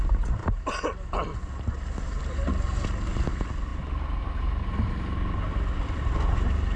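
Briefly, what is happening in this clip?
Outrigger fishing boat's engine running steadily.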